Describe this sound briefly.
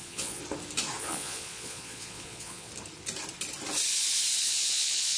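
A steel spatula scraping and stirring mustard paste (besara) as it fries with a light sizzle in an iron kadai.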